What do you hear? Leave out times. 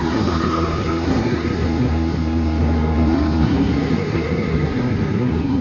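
A train passing through a station.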